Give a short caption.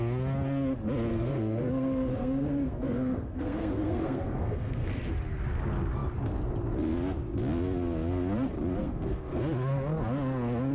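1988 Suzuki RM250 two-stroke single-cylinder motocross engine being ridden hard, its pitch climbing and dropping over and over as the throttle opens and closes through the gears. Irregular bursts of rushing noise come and go over the engine.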